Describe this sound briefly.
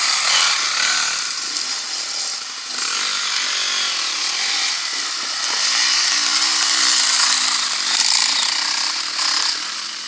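Enduro dirt bike engines running at high revs.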